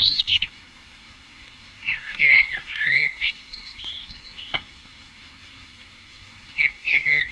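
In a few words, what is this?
bird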